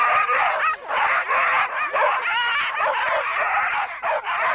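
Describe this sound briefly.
Many sled dogs barking and yipping at once, a dense, continuous chorus with many calls overlapping.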